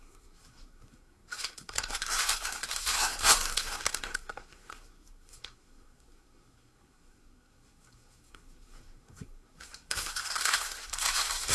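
Foil wrappers of Bowman Jumbo baseball card packs tearing and crinkling as they are opened by hand, in two spells of about three seconds each: one about a second in, one near the end. Between them there is only faint handling of cards.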